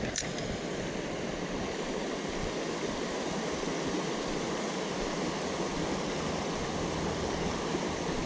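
Creek water running steadily, an even rushing wash, with a single sharp click about half a second in.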